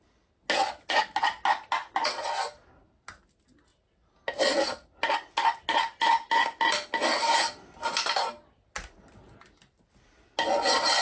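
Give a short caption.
A spoon scraping mashed potato out of a non-stick saucepan into ceramic bowls, clinking against the pan and bowls.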